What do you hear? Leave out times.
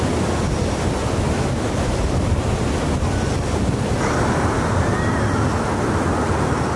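Loud, steady rushing noise with no distinct events.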